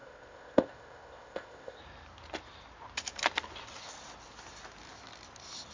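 Snap-lock plastic food box: its lid clips click open twice, sharply. About three seconds in comes a short rattling clatter as dry kibble lands in a metal tray, then faint crunching as a cat eats the kibble.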